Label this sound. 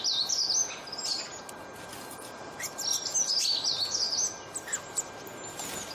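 songbird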